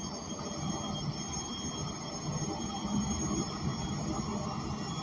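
Cabin noise inside an ENC Axess transit bus: the Cummins Westport L9N natural-gas engine and drivetrain make a steady low rumble, with several thin, steady high-pitched whines over it.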